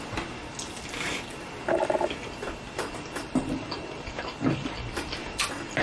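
Close-miked eating sounds: scattered wet clicks and smacks of chewing rotisserie chicken, and the crackle of meat being pulled off the bird by hand, with a short hum about two seconds in.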